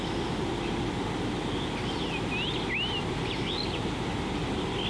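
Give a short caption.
Small birds calling with short high chirps and quick whistled glides, scattered through and in two busier spells, over a steady low background rumble.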